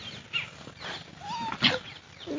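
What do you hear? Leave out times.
Desi puppies play-fighting: repeated short vocal bursts, high wavering yelps and rougher growling snarls, with scuffling in loose dirt.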